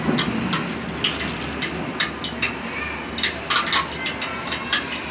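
Small kitchen knife cutting and lifting strips of thick rolled maize-flour dough on a plastic sheet: irregular light clicks and rustles, with a louder knock near the end.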